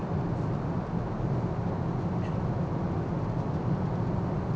somewhere above Lake Baikal - constant noise, listening silent spaces below
whiteness with no end, thin sun line at the horizon, thousands beautifully curved river lines
10 November 2014